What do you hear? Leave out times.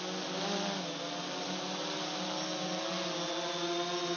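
DJI Phantom 4 quadcopter's propellers buzzing in flight, a hum of several steady pitches.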